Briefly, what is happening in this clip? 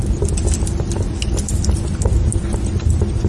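Campfire burning: wood crackling and popping at irregular intervals over a steady low noise of the flames, with one louder pop late on.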